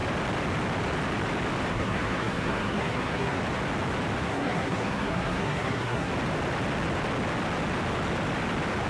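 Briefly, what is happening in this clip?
Steady rush of airflow and engine noise from a light aircraft in flight, picked up by a camera mounted outside the airframe. It is an even, unbroken roar with no distinct engine note standing out.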